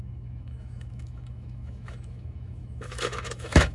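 Stones rattling and clacking in a plastic tub as a hand digs into it, about three seconds in, ending in one loud sharp clack, over a steady low hum.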